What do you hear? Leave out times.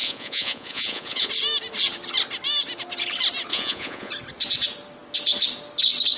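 Zebra finches calling.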